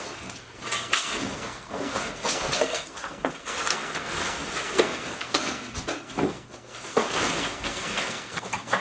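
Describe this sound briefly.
Household clutter being cleared by hand into trash bags: continuous irregular clattering, with dishes and glassware clinking and frequent knocks, over a faint steady low hum.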